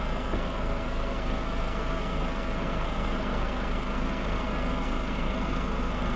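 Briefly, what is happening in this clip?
Tractor engine running steadily.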